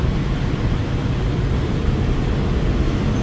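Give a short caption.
Cabin noise of a New Flyer XDE60 diesel-electric hybrid articulated bus under way: steady drivetrain drone and road rumble.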